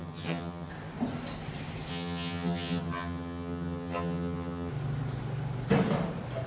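A few light knocks and clicks over a steady low hum, the loudest knock near the end.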